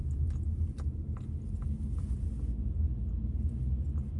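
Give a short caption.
Steady low rumble of a car's engine and tyres heard from inside the cabin while driving.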